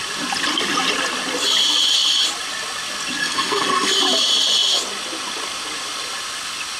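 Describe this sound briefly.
Scuba regulator breathing heard underwater.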